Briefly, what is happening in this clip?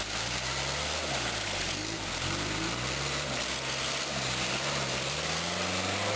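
Series Land Rover pickup's engine running off-road, its revs rising and falling again and again as the throttle is worked through the mud.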